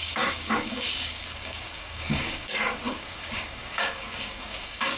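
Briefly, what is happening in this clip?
Round eggplant slices sizzling in a nonstick frying pan whose oil has mostly been soaked up. The sizzle is broken by irregular sharp taps and scrapes of a metal fork and wooden spatula against the pan as the slices are pressed and moved.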